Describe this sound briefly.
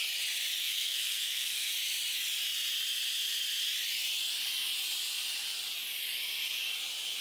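Polti Vaporetto SV440 Double handheld steam cleaner jetting steam from its window nozzle onto a mirror.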